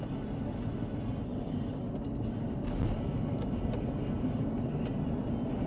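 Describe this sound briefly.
Steady road and engine noise of a moving vehicle heard from inside its cabin.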